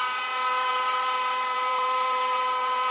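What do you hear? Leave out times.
Trim router used as the spindle of a homemade CNC machine, running with a steady high whine as its bit mills a slot into a wooden board.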